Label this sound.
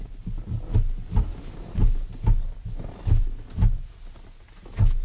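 thumps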